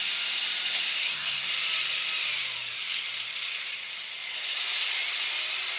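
Concrete mixer truck heard at close range: a steady rushing hiss with little low rumble.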